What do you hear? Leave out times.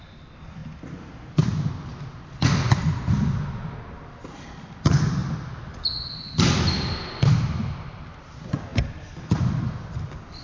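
Volleyball rally on a hardwood gym floor.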